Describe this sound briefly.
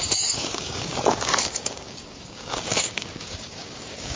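Irregular clinking, clicking and rustling of objects being handled.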